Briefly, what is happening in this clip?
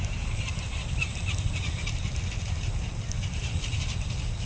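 Steady low wind rumble on the microphone, with faint irregular clicking of RC scale crawler tires rolling over the wooden slats of a rope suspension bridge, and a thin steady high whine.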